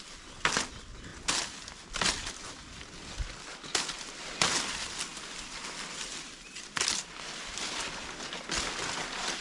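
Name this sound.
footsteps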